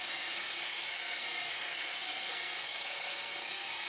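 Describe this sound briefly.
Rotary-table surface grinder grinding the flat face of a steel circular saw blade: a steady grinding hiss over a constant hum.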